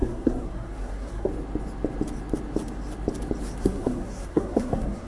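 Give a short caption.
Marker pen writing on a whiteboard: a quick, irregular series of short squeaks and taps as each stroke is drawn.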